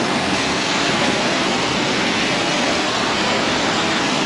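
Waterfall heard up close: a loud, steady rush of falling water that drowns out everything else.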